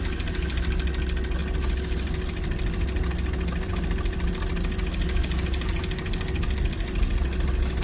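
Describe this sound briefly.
Honda outboard motor running steadily at low trolling speed, a low even hum.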